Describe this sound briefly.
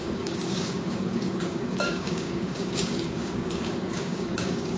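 Parchment paper rustling and crinkling as an insulated water bottle is rolled back and forth over dough on a stone countertop, with scattered light knocks and clinks.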